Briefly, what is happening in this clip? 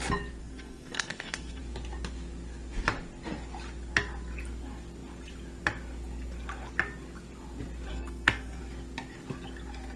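A black ladle stirring broth in a bowl, giving irregular clinks and knocks against the bowl's side over a low steady hum.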